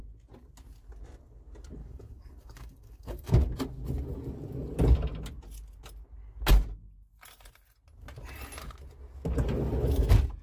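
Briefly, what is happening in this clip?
Someone shifting about inside a small car, climbing from the front into the back: rustling and handling noise with scattered knocks and a jangle of keys.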